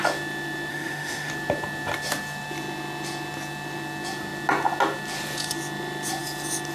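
Small plastic Kinder Surprise toy parts clicking and tapping as they are handled and fitted together: a few scattered sharp clicks, the loudest two close together about four and a half seconds in, over a faint steady hum.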